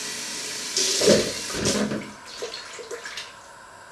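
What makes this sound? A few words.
water tap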